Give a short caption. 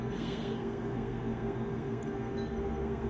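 Touchscreen control panel of an office multifunction photocopier giving a short high beep at each key press, about a dozen beeps at irregular intervals as menu options are tapped. A steady low hum runs underneath.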